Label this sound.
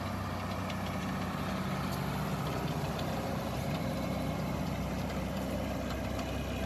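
tractor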